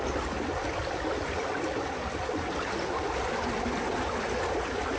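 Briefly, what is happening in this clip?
Water rushing steadily through a breach in a beaver dam.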